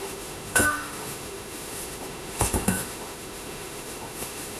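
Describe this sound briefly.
Hands dividing sticky rice-flour dough in a stainless steel bowl, knocking against the bowl now and then.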